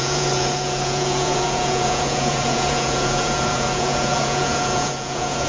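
CNC router spindle running with its bit cutting a curved wooden workpiece: a steady whine over a rough cutting noise, briefly a little quieter about five seconds in.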